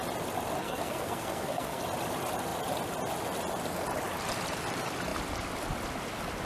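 Shallow river water running steadily over stones at the bank.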